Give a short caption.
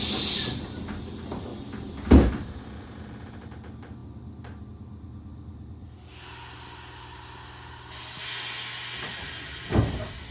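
Loud hiss of compressed air from a Nankai 10000-series train's air system.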